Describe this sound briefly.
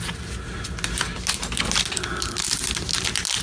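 A foil trading-card pack being torn open and its wrapper crinkled by hand.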